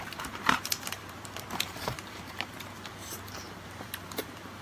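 Scattered soft crinkles and clicks of plastic ice cream packaging being handled, over a faint steady low hum.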